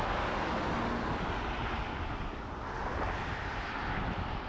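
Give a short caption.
Wind buffeting the microphone of a bike-mounted action camera over a steady rumble of passing car traffic on a busy road.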